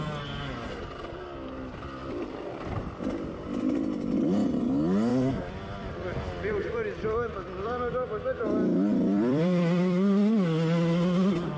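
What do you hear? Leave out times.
Yamaha dirt bike engine heard from on board while ridden, revving up and dropping back again and again through the gears.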